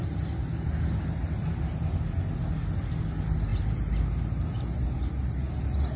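Outdoor ambience: a steady low rumble with faint, short high chirps repeating about every second and a half.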